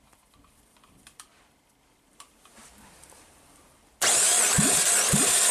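A few faint clicks as a compression gauge is fitted, then, about two-thirds of the way in, a 1.8-litre EW7A four-cylinder petrol engine is suddenly spun over by an electric motor for a compression test on cylinder three. The loud, steady motor whine is broken by a heavy pulse about twice a second as the cylinders come up on compression.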